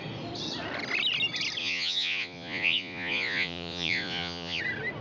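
Lorikeets calling: many short, high-pitched chirps that slide up and down in pitch, overlapping one another without a break.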